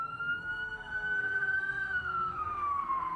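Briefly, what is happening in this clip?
Several emergency-vehicle sirens sounding at once.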